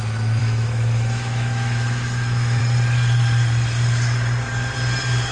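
A tracked main battle tank's engine drones steadily at a low, even pitch as the tank drives across a dirt arena. A steady high whine from its running gear joins about a second in.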